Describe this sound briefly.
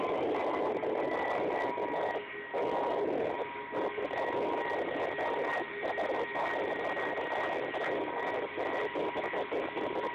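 Kamov Ka-26 helicopter's twin radial piston engines and coaxial rotors running steadily in flight, heard loud from inside the cabin: a dense drone with a steady high whine over it.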